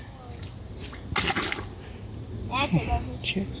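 A snapping turtle grabbing a hooked fish at a pond's surface: one brief splash about one and a half seconds in, with faint voices later on.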